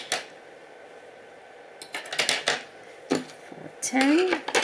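Crochet hooks clicking and clinking lightly as they are picked up and sorted, in several short groups of clicks. Near the end, a brief wordless voice sound.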